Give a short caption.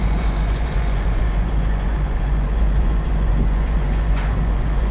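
Heavy diesel semi truck, a Peterbilt 389 with a Detroit Diesel Series 60 engine, running under way with an eight-car hauler trailer: a loud, steady low rumble.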